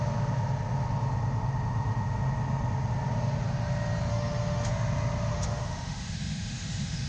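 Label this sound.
combine harvester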